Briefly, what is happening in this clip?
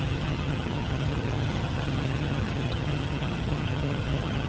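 Steady outdoor ambient rumble and hiss with no clear single source.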